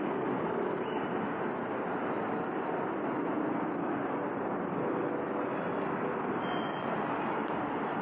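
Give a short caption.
Night insects chirping.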